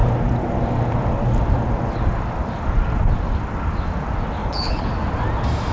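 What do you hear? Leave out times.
Steady low rumble of wind buffeting the microphone, rising and falling slightly, with no clear distinct events.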